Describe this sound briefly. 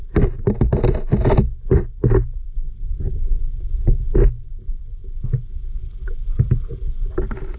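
Underwater sound heard through a submerged camera's housing.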